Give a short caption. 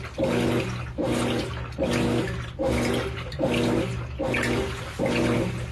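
Whirlpool WTW4816 top-load washer agitating a load in water on its Super Wash cycle.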